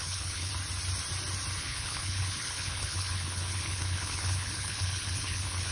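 Chopped onions sizzling steadily in hot oil in a nonstick frying pan as they are tipped in to fry.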